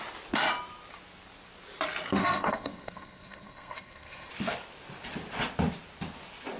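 A metal object clangs once sharply with a brief ring, then a quick cluster of clattering knocks follows and a few lighter knocks and handling sounds come after.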